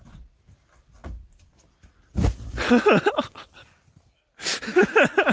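A person drops into a deep pile of soft snow with a dull thump about two seconds in. Two bouts of short vocal cries with sliding pitch follow.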